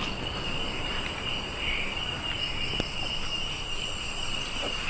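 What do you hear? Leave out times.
Night insects trilling steadily in one high continuous note.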